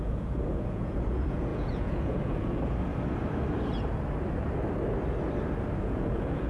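Outdoor street ambience: a steady low rumble of distant traffic, with two faint short high chirps about one and a half and three and a half seconds in.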